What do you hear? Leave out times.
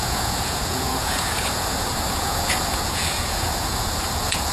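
Steady low outdoor rumble.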